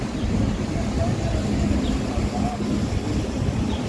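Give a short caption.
City street ambience: a steady low rumble of traffic and idling vehicle engines.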